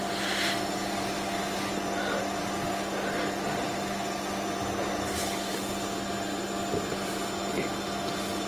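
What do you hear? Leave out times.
A steady, even hum runs throughout, with a few faint clicks now and then.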